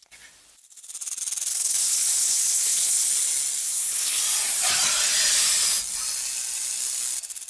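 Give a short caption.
Rattlesnake buzzing its tail rattle.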